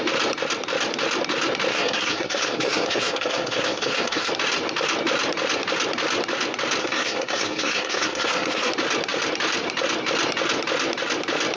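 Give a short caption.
Duplo business card module running steadily, with rapid mechanical clicking throughout as it cuts sheets and drops finished business cards onto the stacks in its output trays.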